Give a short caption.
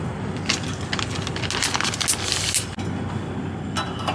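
Cooking-utensil handling: metal tongs clicking and scraping on a stainless wire toasting grill as a slice of bread is turned, in scattered sharp clicks with a few clustered runs, over a low steady rumble.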